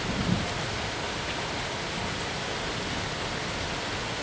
Leavenworth St, Manhattan, KS, USA - binaural front porch thunderstorm
Midnight thunderstorm in Manhattan, KS. Recording starts a little before the front hits with some rolling thunder in the distance and light rain, then louder thunder as the front hits. Thunder peaks just after the 40 minute mark and is followed by heavier rain that slowly fades out as the storm passes. Recorded in spatial audio with a Zoom H2n, edited and mixed to binaural in Reaper using Rode Soundfield.
Riley County, Kansas, United States, 24 June 2022